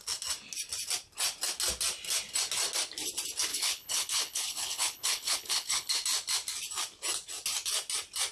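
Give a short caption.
A fine-mesh metal sieve tapped and jiggled in a quick, even rhythm, sifting powdered sugar with a light scratchy rasp.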